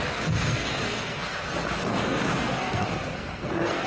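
Figure skate blades gliding and scraping on ice, with a few stronger pushes, over steady indoor-rink noise.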